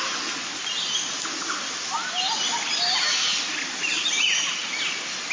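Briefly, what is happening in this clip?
Several birds chirping and trilling over a steady outdoor hiss, many short overlapping calls.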